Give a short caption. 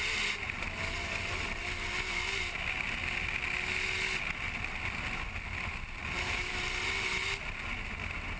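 Nissan Skyline GT-R R34's tuned RB26DETT twin-turbo straight-six driven hard at speed, its pitch climbing and breaking off several times through the gears. Heavy wind buffeting and tyre roar on a microphone mounted low on the car's side.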